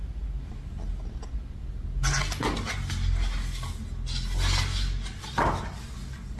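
Paper and plastic being handled: photobook pages and a plastic sleeve rustling in a few short brushes, with a sharp tap a little after five seconds in.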